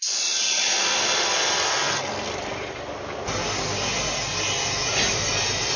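Abrasive cut-off saw grinding through a thick steel pipe, a loud hissing grind. About two seconds in it drops to a quieter, steadier noise.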